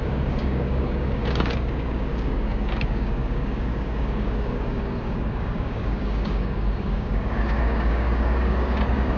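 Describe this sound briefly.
Expedition truck's engine running as it drives along a road, with steady engine and road noise.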